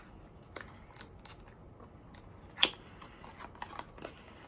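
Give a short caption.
Scattered small clicks and rustles of hands working at sealed cosmetic packaging to break it open.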